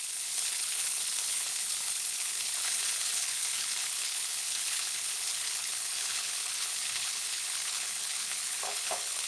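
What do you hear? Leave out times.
Washed, chopped red spinach (lal shak) sizzling in hot mustard oil in a kadai, a steady loud frying hiss that starts the moment the wet leaves hit the oil.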